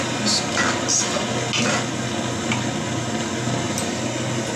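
A metal spoon stirring curry in an aluminium pressure cooker, with a few light clicks and scrapes against the pot over a steady low hum.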